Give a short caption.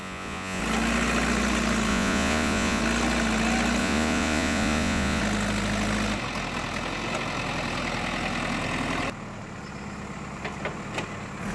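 JCB 3DX backhoe loader's diesel engine running, its pitch rising and falling as the machine drives and works its front loader bucket.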